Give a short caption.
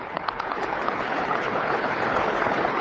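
Sustained applause from a large hall full of people clapping, dense and steady throughout. The recording is played at double speed.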